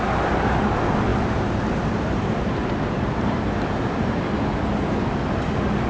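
Steady city street traffic noise, a continuous rumble and hiss of passing vehicles with no siren sounding.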